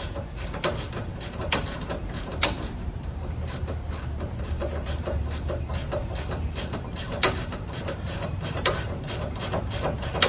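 Hand ratchet clicking in a steady run of quick strokes, tightening a 17 mm self-locking nut onto the top stud of a new sway bar end link.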